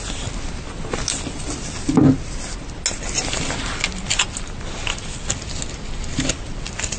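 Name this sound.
rotary tool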